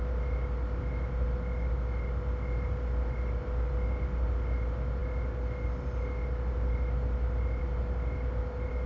Noisy refrigerator with sound machine playing crickets
I stayed in a studio apartment hotel in Philadelphia and the refrigerator that was in the kitchen (which was essentially also the bedroom) was noisy all night. I attempted to play the sounds of night crickets on a sound machine to "cover it up" to no avail.
The result is what sounds like (maybe) a noisy humming air conditioner on a hot summer night.
machine, conditioner, machinery, air, machine-hum, night, crickets, field-recording, insects, refrigerator, summer